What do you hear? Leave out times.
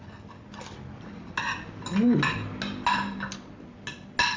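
Metal forks and spoons clinking and scraping on ceramic plates at a meal: irregular sharp clinks with a short ringing tone.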